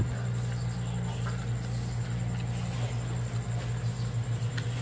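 A steady low hum of a small engine or motor running throughout, with a brief short sliding sound about a quarter of half a second in.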